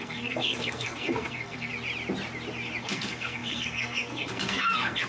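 A brooder tub full of young meat chicks peeping constantly, with a flurry of wing flapping as one bird flutters up. A few sharp knocks come as a wooden-framed screen lid is set on the tub.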